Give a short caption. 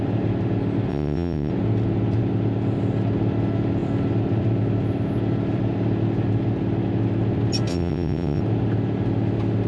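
Cat motor grader's diesel engine running steadily, heard from inside the cab as the machine works along the road.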